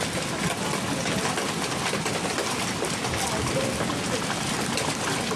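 Nickel-sized hail falling with rain: a dense, steady hiss with many sharp, irregular ticks of stones striking.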